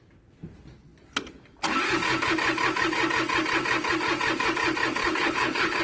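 Starter motor cranking a small tractor's cold diesel engine after the glow plugs have been heated, the engine turning over in an even rhythm without catching; the cold is making it hard to start. A couple of light clicks come first, and the cranking cuts in suddenly about one and a half seconds in.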